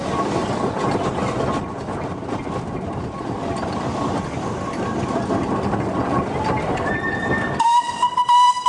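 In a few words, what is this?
steam whistle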